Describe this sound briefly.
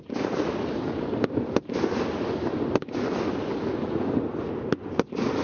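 Multi-shot consumer firework cake firing.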